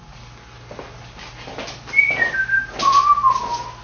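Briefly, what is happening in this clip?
A person whistling a couple of short phrases of falling notes.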